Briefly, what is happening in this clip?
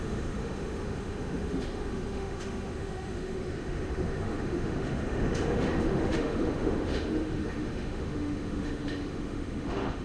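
Onboard running sound of a Nagoya Municipal Subway 3000 series train with armature chopper control: steady wheel and track rumble under a motor tone that falls slowly in pitch as the train slows.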